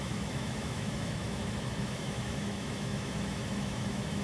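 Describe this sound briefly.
Cabin noise inside a Cessna 208B Grand Caravan EX on final approach: the single Pratt & Whitney PT6A-140 turboprop and propeller giving a loud, steady drone with a deep hum.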